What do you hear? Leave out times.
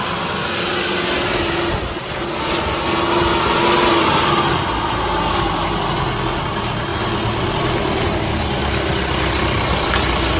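Mahindra Bolero 4x4 pickup's diesel engine running as the truck drives up a dirt track, growing louder as it draws near.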